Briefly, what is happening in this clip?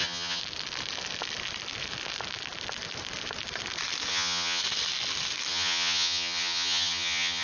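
A few sharp clicks over a quiet background.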